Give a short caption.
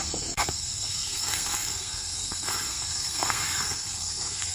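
Steady high chorus of crickets and other insects, with scattered short bird chirps.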